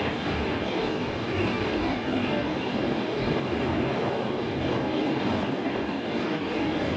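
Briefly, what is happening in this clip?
A train running past at a steady speed, its wheels rolling on the rails, with several faint high tones held steady above the rumble.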